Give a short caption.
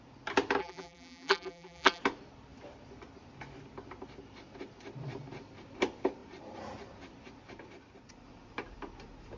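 Screwdriver turning out the screws from the plastic base of a mixer grinder, with scattered sharp clicks and knocks of the plastic body being handled and the screws set down.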